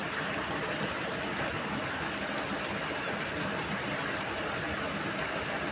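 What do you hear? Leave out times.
Water rushing steadily through a cut in a mud bank into a flooded channel, a constant loud flow with a few small splashes and knocks.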